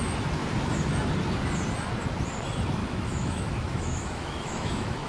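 Steady rumble of road traffic, with faint high bird chirps repeating over it.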